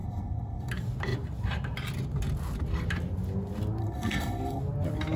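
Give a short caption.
Scattered metal clinks and knocks of a wrench and bolt at the lower mount of a Jeep TJ's rear shock absorber as the old shock is worked free.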